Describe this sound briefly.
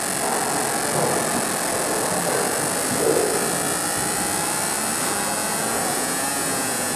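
Fiber laser marking machine engraving an aluminium plate: a steady high hiss as the beam ablates the metal, with a few faint swells lower down.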